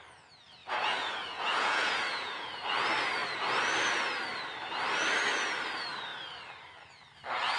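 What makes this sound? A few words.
power drill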